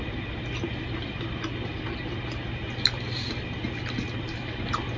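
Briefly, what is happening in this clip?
Close-up chewing and wet mouth sounds of a man eating rice and curry by hand, with fingers squishing the rice on the plate. Scattered short smacks and clicks stand out.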